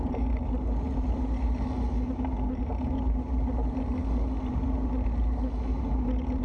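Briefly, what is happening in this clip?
Wind buffeting the microphone of a camera moving along a road in the rain.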